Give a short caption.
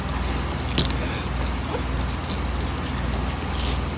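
Chihuahua puppy moving about inside a soft mesh pet carrier: a few light clicks and scrapes over a steady low hum.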